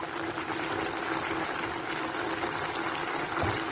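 Pork stew with potatoes and carrots simmering in a pot, its sauce bubbling and crackling steadily over a steady hum. There is one soft knock about three and a half seconds in.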